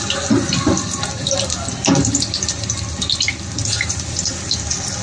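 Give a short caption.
Raw banana slices frying in hot oil in a kadai.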